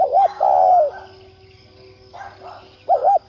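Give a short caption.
Spotted dove cooing.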